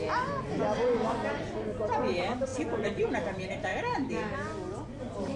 Club de la Fuerza Aerea, Montevideo, Uruguay - lisiane cumple 80
It´s Lisianes 80st birthday her guests are arriving.
28 March 2011